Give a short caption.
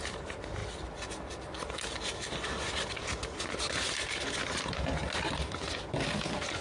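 Packaging of a new dry iron being unwrapped.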